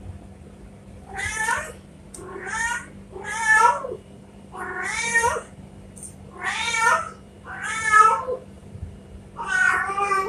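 Domestic cat meowing seven times, one drawn-out call every one to two seconds, each bending in pitch: the insistent meows of a cat wanting to be let outside.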